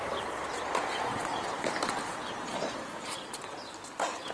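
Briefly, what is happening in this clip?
Tennis ball pops on a hard court.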